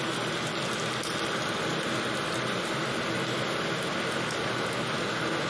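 Chicken and spiced curry sauce sizzling steadily in a hot frying pan as base gravy is poured in.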